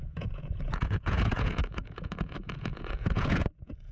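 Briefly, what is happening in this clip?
Underwater sound from a diver's action camera: water rushing and rumbling against the housing, with many sharp clicks and knocks throughout.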